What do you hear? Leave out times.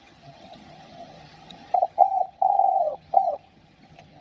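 Spotted dove cooing.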